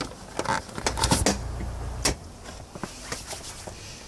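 A letter pushed through a metal door letterbox: the sprung flap clicks and rattles as the paper goes in, then snaps shut with a sharp clack a little over two seconds in.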